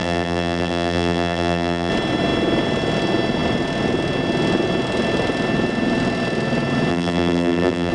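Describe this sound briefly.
Tour helicopter's turbine engine and main rotor running steadily, heard from inside the cabin.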